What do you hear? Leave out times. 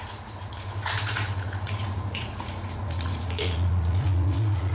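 Rottweiler chewing raw food with its mouth open: scattered wet crunches and sharp clicks of its teeth on the food.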